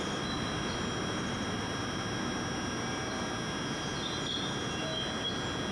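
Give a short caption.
Steady hum and hiss of a stationary JR West electric train at a station platform, with several constant high-pitched tones from its running equipment. A few faint short chirps come through now and then.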